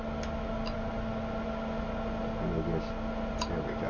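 A steady hum from a machine running in the room, with a few faint, sharp clicks of a carving knife cutting chips out of basswood, a couple near the start and one near the end.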